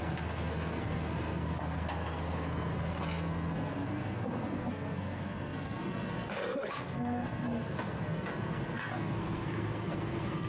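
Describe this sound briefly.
Diesel engines of a loader and tractors running under load as a cultivator stuck in mud is pulled out on a chain.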